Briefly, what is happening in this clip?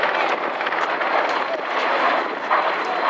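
UH-60J rescue helicopter hovering, with its rotors and turbines making a loud, steady noise throughout.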